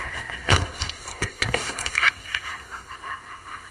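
Hard plastic DVD case being handled: one sharp click or snap, then several lighter clicks and rustles.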